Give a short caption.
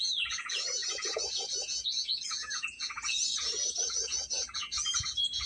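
Dense, repeating chirping and twittering of small songbirds: a bird-lure call (suara pikat) played to draw birds to lime sticks.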